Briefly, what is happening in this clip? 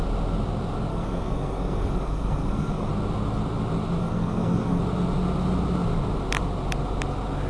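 Mercedes-Benz Citaro G articulated bus idling at a standstill: a steady low engine rumble.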